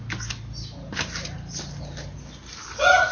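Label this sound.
rooster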